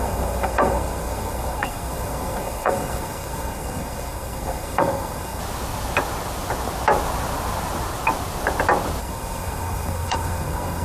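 Sharp metallic clicks of a spanner on the nuts of an Ursus C-330's hydraulic lift control valve, coming irregularly about once a second as the nuts are tightened.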